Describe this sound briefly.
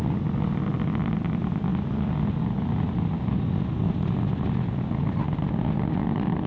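Distant rumble of the SpaceX Starship SN11 rocket launch heard through thick fog.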